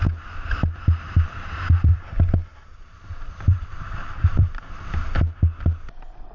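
Skis sliding over soft, chopped snow, heard from a GoPro on the skier: a steady scraping hiss with frequent irregular low thumps as the skis ride over ruts and bumps.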